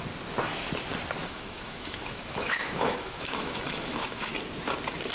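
A person chewing a bite of sliced smoked beef eye round roast, faint, with scattered short mouth clicks.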